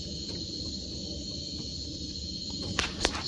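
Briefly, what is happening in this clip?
Night chorus of crickets trilling steadily in a continuous high-pitched drone, over a low rumble.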